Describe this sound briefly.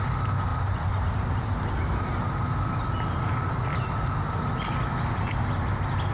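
Outdoor woodland ambience: a steady low rumble with a faint steady high hum and scattered faint short ticks and chirps.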